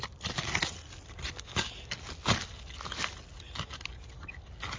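Pronged hand digging tool and gloved hand scraping and pulling through dry leaf litter, roots and soil: irregular crunching, tearing and rustling with sharp crackles scattered through.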